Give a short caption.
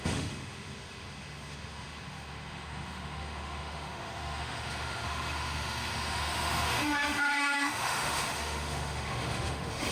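Heavy diesel trucks driving past.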